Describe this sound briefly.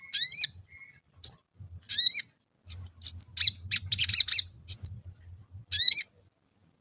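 Male olive-backed sunbird calling.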